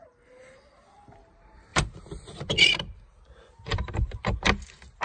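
Coop hatch and wooden door being handled: a sharp bang about one and a half seconds in, a short clatter, then a quick run of knocks and bangs near the end as the truck-cap glass hatch is shut and a wooden coop door is unlatched and opened.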